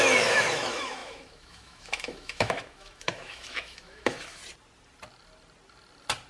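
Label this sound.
hand mixer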